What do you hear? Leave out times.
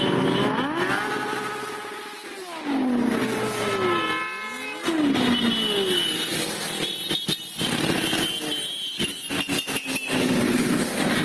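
A column of motorcycles riding past one after another, engines running and revving.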